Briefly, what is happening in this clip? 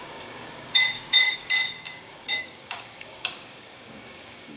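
Metal spoon clinking against a glass bowl as potato balls are turned in beaten egg.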